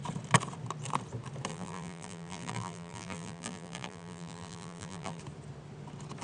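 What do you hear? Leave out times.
A dense run of small clicks, taps and crackles from hands working on the exposed inside of a BMW E46 car door: plastic trim, clips and the door's plastic sheet being handled, with a few sharper taps, over a steady low hum.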